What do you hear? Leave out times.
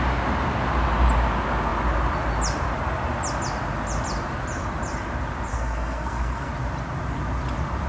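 Small garden birds calling.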